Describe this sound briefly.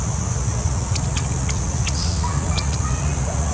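Insects droning steadily at a high pitch, over a low rumble, with a few faint clicks.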